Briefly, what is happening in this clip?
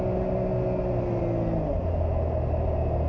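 Can-Am Maverick X3 XRC Turbo RR's turbocharged three-cylinder engine under way, heard from inside the fully enclosed cab. The revs climb and fall several times as the throttle is worked, with a steady low drone in between.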